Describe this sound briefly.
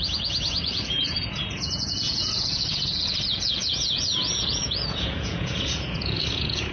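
Caged domestic canaries singing.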